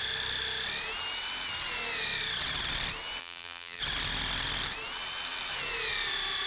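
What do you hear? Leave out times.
Cordless brushless drill driving a stubby bit through a right-angle attachment, boring through the wooden newel post into the handrail. The motor whine rises and falls in pitch as the bit bites and eases off.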